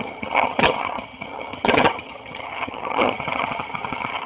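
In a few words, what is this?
paintball marker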